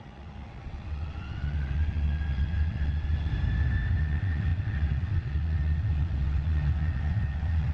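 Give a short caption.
Ryanair Boeing 737 jet engines spooling up for takeoff.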